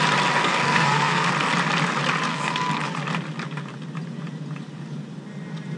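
Stadium crowd cheering and applauding, dying down about three seconds in to a low background murmur.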